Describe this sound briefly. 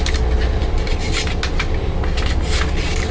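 Hands handling an open clear plastic CD jewel case and its paper inserts: a scatter of light, irregular clicks and taps of plastic with paper scraping.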